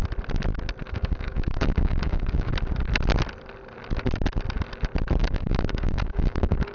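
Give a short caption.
Wind buffeting the microphone of a camera travelling along a paved path.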